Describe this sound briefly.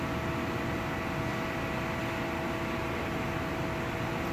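Steady mechanical drone: a noisy hum with a few fixed tones held through it, unchanging throughout.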